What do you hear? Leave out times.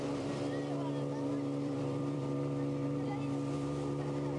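A small motorboat's engine running steadily at cruising speed.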